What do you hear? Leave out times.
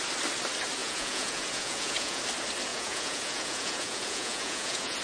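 A steady recording of rain, an even hiss of falling water.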